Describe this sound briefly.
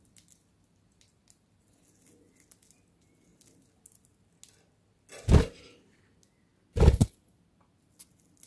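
Small, sparse clicks and taps of pet budgerigars moving about their cage and nibbling with their beaks.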